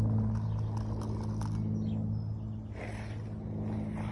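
Spinning fishing reel being cranked to reel in the line, with faint quick clicks, over a steady low hum.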